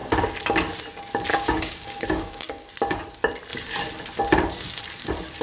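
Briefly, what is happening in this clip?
Chopped shallots and dried red chilies sizzling in hot oil in a stainless steel pan while being stirred. A utensil scrapes and clicks against the metal throughout.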